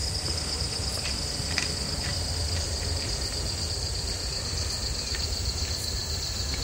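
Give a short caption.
Continuous high-pitched insect trill, its pitch sinking slowly the whole time, over a low rumble, with a few faint soft clicks.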